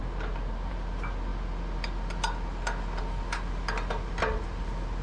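A 1-1/2-inch combination wrench clinking sharply against a nut and the cultivator's steel frame as it is worked, about six clinks starting about two seconds in, over the steady low hum of an idling engine.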